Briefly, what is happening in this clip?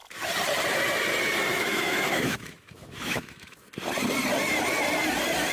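Powered ice auger boring through ice, its motor whining under load in several runs with short stops between them.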